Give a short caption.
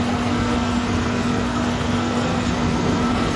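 Universal Refiner TDR-90 wood waste grinder running steadily while grinding brush and dirty wood into mulch. Its 300-horsepower Cummins M-11 inline-six diesel drones at a constant speed under load, a loud even roar with a steady hum.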